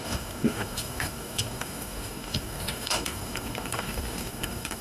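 Scattered light clicks and ticks of a screwdriver driving small tap screws into a shotshell carrier's plates and of the parts being handled, the loudest a sharp click about three seconds in.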